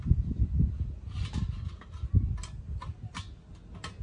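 Metal kettle grill parts being handled and fitted together: a few sharp metallic clicks and taps over dull handling bumps, as a part's snaps are lined up with the holes in the steel bowl.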